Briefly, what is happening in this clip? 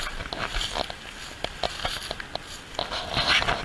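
Footsteps and brushing through dry fallen leaves and dead grass.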